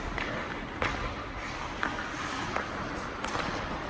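Ice hockey play on a rink: skates scraping across the ice, with four sharp knocks of stick and puck spread over the few seconds.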